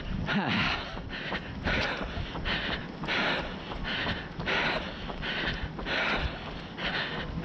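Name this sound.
breathing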